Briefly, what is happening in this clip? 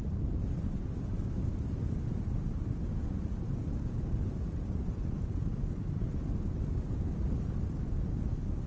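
A car driving at speed, heard through a camera mounted on the outside of the car: steady low wind buffeting on the microphone mixed with tyre and engine rumble.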